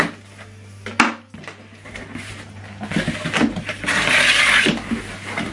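A cardboard box being opened: scissors cutting the packing tape, two sharp knocks about half a second and a second in, then the stiff cardboard flaps scraping and rubbing as they are pulled open, loudest around three and a half to four and a half seconds in. A steady low hum runs underneath.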